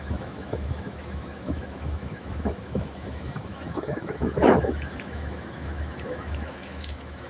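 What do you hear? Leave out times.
Small boat underway at sea: a low, uneven rumble of wind buffeting the microphone over the running boat.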